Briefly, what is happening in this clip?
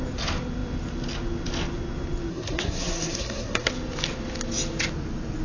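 Scattered small scrapes and clicks of hands working wet plaster from a bucket, over a faint steady hum.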